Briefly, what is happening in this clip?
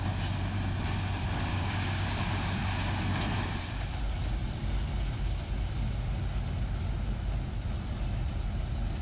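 A White 1210 corn sheller and its elevator running steadily with a tractor engine humming, loud and continuous.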